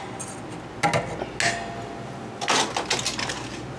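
Sharp metallic clicks of pliers working the string ends at an electric guitar's tuner posts: a click at the start, a louder one about one and a half seconds in followed by a faint brief string tone, and a quick cluster of clicks near three seconds.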